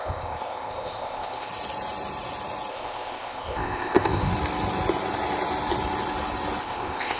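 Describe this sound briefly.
Wood-and-epoxy bowl spinning on a wood lathe while being sanded by hand, a steady rasping scrape.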